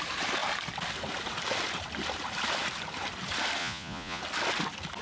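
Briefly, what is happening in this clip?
Continuous irregular splashing and sloshing of water as a partly swamped bangka, a small boat, is bailed out by hand.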